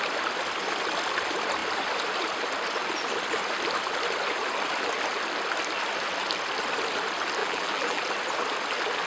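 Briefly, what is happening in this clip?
River water running over a stony bed: a steady, even rush.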